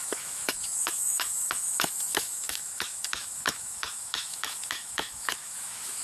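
Small carving hatchet chopping into a wooden spoon blank, roughing out its shape: about sixteen quick, even strokes, roughly three a second, stopping shortly before the end.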